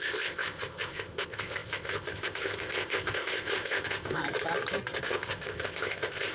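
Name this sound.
seasoning bottle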